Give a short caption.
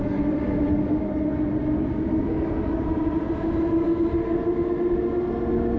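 Heritage passenger train running and gathering speed, heard from inside the carriage: a loud rumble of wheels and running gear under a steady tone that rises slowly in pitch.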